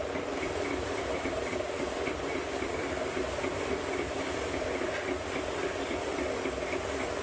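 Large rotating metal sugar-coating pan turning, with a mass of small sugar candies (elaichi dana) tumbling against the inside of the drum and its drive running: a loud, steady rushing noise with a faint regular ticking.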